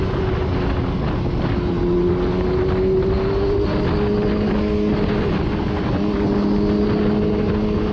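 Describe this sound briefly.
Sport motorcycle engine running at steady highway speed with a droning note, heard from the rider's camera under rushing wind noise.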